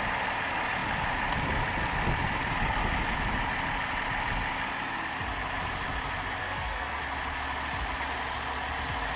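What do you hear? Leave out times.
Dodge Charger's 3.6-litre Pentastar V6 idling steadily with the hood open, so the refilled coolant circulates after the thermostat replacement. Wind buffets the microphone.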